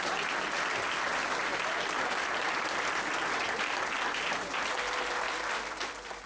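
Audience applauding: a dense patter of many hands clapping that thins out and dies down near the end.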